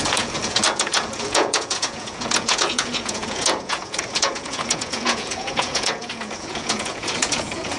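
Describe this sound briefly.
Hail coming down hard: a dense, irregular patter of sharp hailstone hits.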